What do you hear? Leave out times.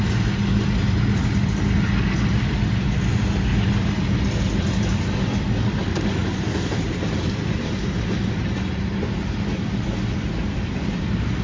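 Freight train boxcars rolling past, steel wheels clicking and rumbling over the rail, heard from inside a car, with a steady low hum underneath.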